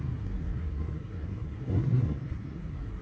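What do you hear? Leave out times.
Steady low rumble of a car's engine and tyres on a snow-covered road, heard from inside the cabin at low speed. A few brief louder bumps stand out.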